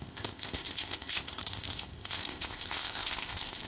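A plastic trading-card pack wrapper being torn and crinkled open by hand: irregular sharp crackling with a few louder tears.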